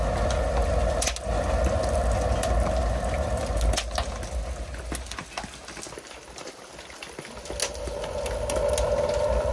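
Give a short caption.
Air blown through a fire-blowing tube onto the wood fire in a cob pizza oven: long steady rushes broken by short pauses for breath, with the burning wood crackling and popping sharply now and then.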